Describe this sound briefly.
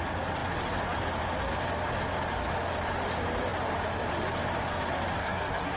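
Heavy diesel engines of a school bus and trucks idling with a steady low rumble, with faint voices in the background.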